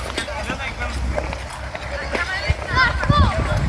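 Distant voices of people skating, scattered calls and shouts that rise and fall in pitch, with a cluster of calls about three seconds in, over a steady low rumble and a few low thumps.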